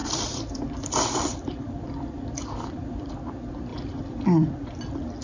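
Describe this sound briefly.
A person eating hot instant ramen noodles: soft chewing and slurping with small clicks of mouth and fork, and blowing on the steaming noodles.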